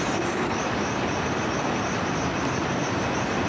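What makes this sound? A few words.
insects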